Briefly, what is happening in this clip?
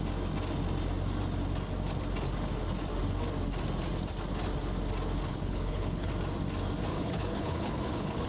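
MTZ-80 tractor's four-cylinder diesel engine running steadily under the load of two loaded grain trailers, heard from inside the cab, with constant rattling and knocking of the cab and its fittings.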